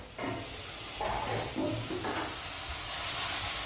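Courgette batons frying in olive oil in a stainless steel sauté pan, a steady sizzle that swells over the first second and then holds.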